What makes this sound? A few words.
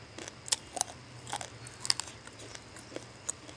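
clay eating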